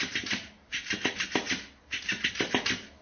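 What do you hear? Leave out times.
Electric flopping-fish cat toy, a plush fish with a small motor inside, thrashing against a wooden table.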